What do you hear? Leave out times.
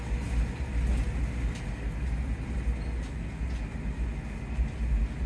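Scania K230UB OmniLink bus heard from inside the cabin: its five-cylinder 9-litre diesel and ZF Ecomat automatic gearbox running under way, a deep rumble with pitched drivetrain whine that rises and falls through the gears.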